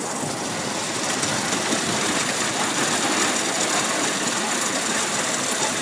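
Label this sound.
steam locomotive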